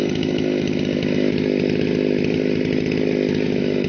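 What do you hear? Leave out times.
Chinese-made Stihl MS660 clone chainsaw idling steadily, a constant two-stroke engine note with no revving. It is left to idle after the milling cut, which the owner understands lets the engine cool with fresh fuel after the high revs.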